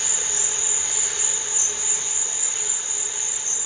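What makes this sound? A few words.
insects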